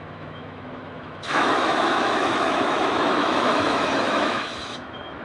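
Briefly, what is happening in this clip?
Live-steam ride-on model locomotive venting a jet of steam from its side in two long, loud hisses.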